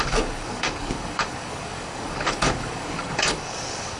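A door being worked at the handle and latch: a handful of irregular sharp clicks and knocks, the loudest about two and a half seconds in.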